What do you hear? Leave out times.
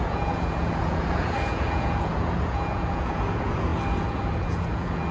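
Steady outdoor background rumble.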